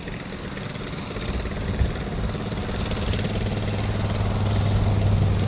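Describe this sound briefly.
Several go-kart engines running at low speed as the field circles the dirt oval under the yellow flag, growing steadily louder as the karts come nearer.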